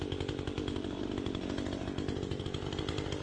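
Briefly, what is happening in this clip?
Gas chainsaw cutting through leafy branches, the engine pulling down under load as the chain bites.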